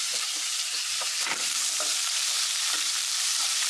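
Chopped onions sizzling as they drop into hot oil in a non-stick pan with fried ginger and garlic. A wooden spatula pushes them off a plate and stirs them, giving several light knocks and scrapes over the steady sizzle.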